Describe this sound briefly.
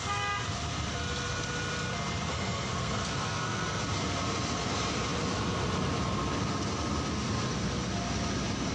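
Argo Bromo Anggrek express train passing over a level crossing: a loud, steady rush of wheels on rail as the coaches go by. Behind it the crossing's warning signal sounds, two tones alternating evenly throughout.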